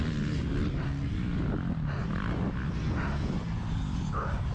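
Dirt bike engine running under way with a slowly wavering pitch, over a steady rush of wind and dirt noise.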